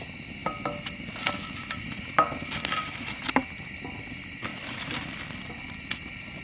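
Wood fire crackling in a metal fire pit, with a cluster of sharp pops and snaps from about a half to three and a half seconds in. A steady chorus of insects chirps behind it throughout.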